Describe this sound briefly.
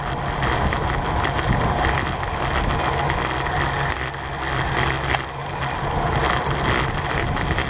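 Steady rush of wind and road noise on a camera mounted to a racing bicycle moving at speed.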